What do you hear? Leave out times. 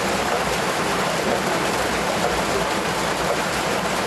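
Loud, steady rain on a corrugated metal roof, an even hiss with no let-up.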